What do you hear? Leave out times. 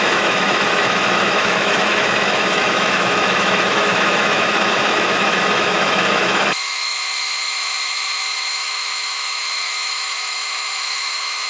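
Clausing metal lathe running under power while its turning tool cuts a steel part, a steady machine whir with cutting noise.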